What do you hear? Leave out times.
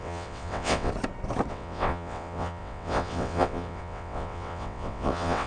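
Paper being handled: rustling with irregular soft taps and scuffs as a foam ink-blending tool is dabbed along the edges of a paper envelope.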